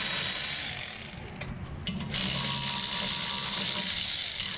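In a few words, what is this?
power ratchet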